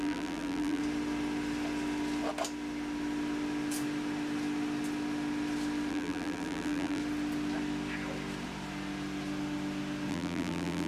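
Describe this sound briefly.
Tunnel car wash machinery running, heard through the waiting-room window.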